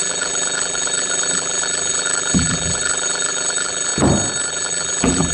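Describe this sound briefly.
Alarm clock ticking steadily and faintly.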